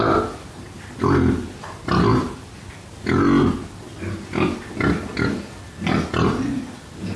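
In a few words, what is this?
pig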